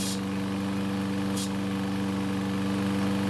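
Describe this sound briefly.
Troy-Bilt self-propelled mower's small single-cylinder engine running steadily just after starting. A noise comes from the top of the engine, which the owner guesses is a faulty recoil starter or starter pawls.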